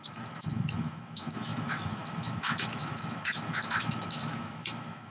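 Typing on a computer keyboard: a run of quick, irregular key clicks, faint.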